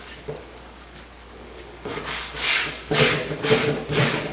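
Sanding block rubbed back and forth along the edges of a chalk-painted wooden cabinet door, about two scratchy strokes a second starting about two seconds in, wearing through the paint to distress it.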